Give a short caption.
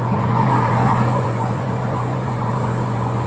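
Ceiling exhaust fan running with a steady low hum.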